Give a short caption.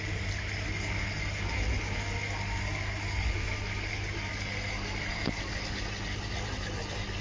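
Water from a small homemade tiered tabletop fountain trickling steadily over its ledges into the pebble pool, with a low steady hum underneath.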